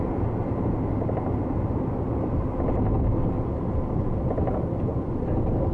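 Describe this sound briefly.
Steady running noise of a heavy goods vehicle heard from inside its cab: a low engine drone with tyre and road rumble.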